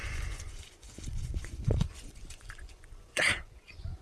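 A person coughs once, briefly, about three and a half seconds in, over faint outdoor background noise with a soft thump about two seconds in.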